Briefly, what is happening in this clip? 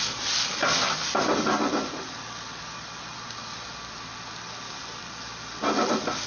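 Bean sprouts stir-frying in a wok over a high gas flame: a loud sizzle that swells and falls in surges as the wok is tossed, with sharp clanks of metal now and then.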